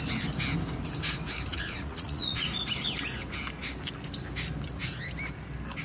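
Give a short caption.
Small birds chirping, with many short overlapping calls and quick little pitch glides.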